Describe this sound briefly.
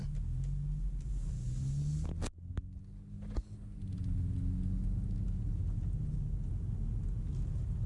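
Engine of a stage 1 tuned BMW heard from inside the cabin while driving off: a low steady drone whose pitch climbs and falls back several times as the car accelerates and shifts gear.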